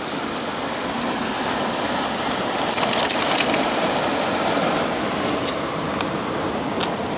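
Steady wash of sea water surging among tide-pool rocks, with a cluster of sharp small clicks about two and a half seconds in and another click near the end.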